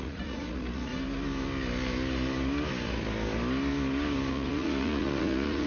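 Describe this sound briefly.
Enduro motorcycle engine running hard.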